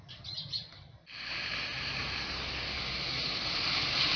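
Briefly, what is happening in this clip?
Small birds chirping in short, separate calls.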